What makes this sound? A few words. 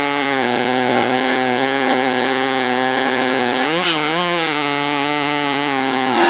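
chainsaw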